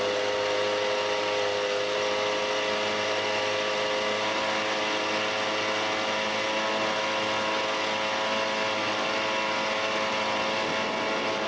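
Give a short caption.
Johnson outboard motor running steadily at high revs.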